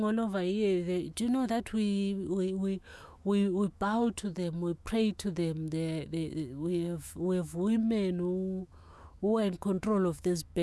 Lupane, Zimbabwe - Learning about rainmaking and birds in Binga...
...i asked Gogo in particular to tell us about her recent research in Binga that she had mentioned to the night before.... Thembi discovered that the geographically and historically closest rain-maker to her area in Lupane had lived in Binga... she went for a two-weeks research to Binga, and got to know the story of Maalila. He used to perform rain-making rituals at Binga’s hot springs until the Zimbabwe government and National Parks claimed the land as private property. Based on Gogo’s research, a thirteen-episode TV series about Maalila was developed and produced in Binga...
Thembi Ngwabi now better known as Gogo (Ugogo means granny in Ndebele) describes her transformation from a young creative woman grown up in town (Bulawayo), a dancer, bass-guitarist, director of plays and films and of the Amakhosi Performing Arts Academy to a rapidly-aged, traditional rain-dancer in the Lupane bushland…
14 October 2018, 08:36